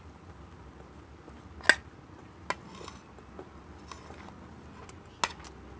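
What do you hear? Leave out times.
Close-up eating sounds of fried milkfish (bangus) and rice: soft chewing with scattered small clicks.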